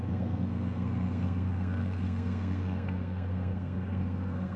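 Oliver tractor engine running steadily under heavy load as it drags a weight-transfer pulling sled, a low, even drone with no change in pitch.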